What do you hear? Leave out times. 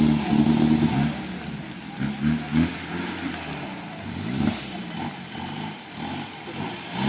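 Mahindra 4x4 jeep engine revving hard in repeated rising and falling bursts as it climbs a muddy off-road trail.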